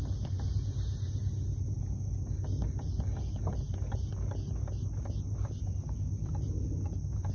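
Insects chirring: a steady high trill with a shrill hiss above it that, about one and a half seconds in, breaks into a rhythm of about three pulses a second.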